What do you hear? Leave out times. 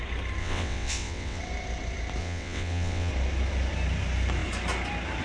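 Steady low rumble of trucks and other vehicles in the background, with a few sharp clicks.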